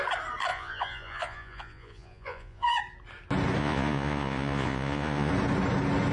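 A man laughing, with a few sharp clicks and a short high-pitched cry. From about three and a half seconds in, a floor fan is running with a steady rushing noise and a low hum.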